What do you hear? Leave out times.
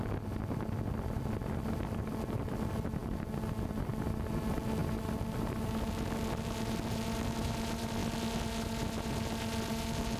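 Quadcopter drone's motors and propellers humming at a steady pitch, with wind noise on the microphone.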